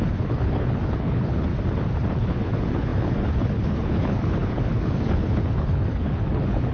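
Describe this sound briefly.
Steady low rumble of wind and road noise from a car driving at speed.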